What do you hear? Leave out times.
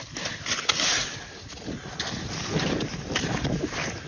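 Wind noise on the microphone over the open ice, with scattered clicks and scuffs of handling and faint voices.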